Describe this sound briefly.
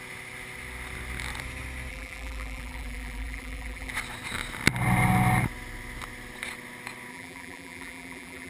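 Outboard motor pushing a small aluminium open boat along at speed: a steady engine drone with water rushing past the hull.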